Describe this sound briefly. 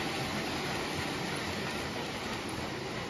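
Lionel O gauge electric toy trains running on a layout, giving a steady rumble of motors and wheels on track.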